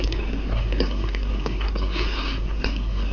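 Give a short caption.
Close-up mouth sounds of a toothless man biting into and gumming a microwaved bread pocket filled with minced meat and barley: repeated wet clicks and smacks, with a few louder spells of chewing.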